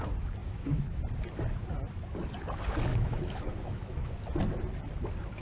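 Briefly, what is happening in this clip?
Wind buffeting the microphone on the open deck of a boat at sea.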